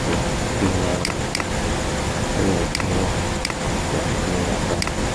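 Computer mouse button clicking: six short, sharp clicks at uneven intervals, over a steady background hiss and hum.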